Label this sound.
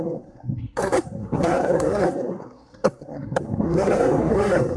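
skateboard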